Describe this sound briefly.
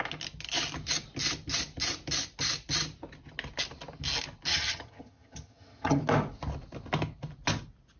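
Socket ratchet clicking in quick runs of strokes, broken by short pauses, with a couple of louder knocks, as fasteners on a chainsaw are undone to get at its carburettor.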